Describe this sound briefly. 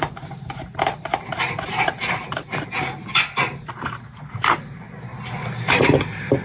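Screwdriver turning small screws out of a part of a vintage ITT rotary phone: scattered small metallic clicks and scrapes of the driver tip, screws and parts being handled.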